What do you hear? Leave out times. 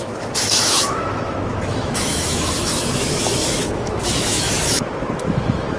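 Aerosol can of Pam grill cooking spray hissing in four bursts as oil is sprayed onto grill grates. The first and third bursts are the longest.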